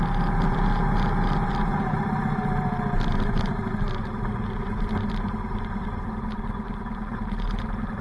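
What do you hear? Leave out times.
Motorcycle engines running in a slow column of motorcycles.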